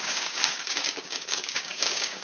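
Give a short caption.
Plastic packaging crinkling and rustling irregularly as it is handled and pushed aside by hand.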